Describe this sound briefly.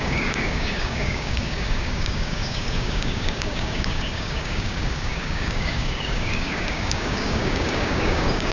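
Wood campfire crackling with occasional sharp pops, over a steady low wash of surf.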